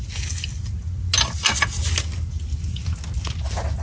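A wrench turning an Allen bit in the fill plug of a 1976 Mercedes 240D's four-speed manual transmission: light metallic clicks and scrapes, with one sharp click about one and a half seconds in, over a low steady hum.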